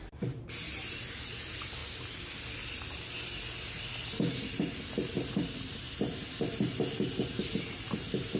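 Water running from a push-button faucet into a stainless steel sink, coming on suddenly about a second in as a steady hiss. From about halfway, irregular short splashes as a child's hands rub under the stream.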